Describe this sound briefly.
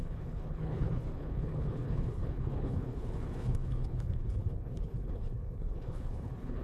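Ford Focus Mk2's 1.6-litre, 100 hp four-cylinder engine running while the car drives, heard from inside the cabin together with road and tyre noise. The engine note changes pitch several times, around gear changes.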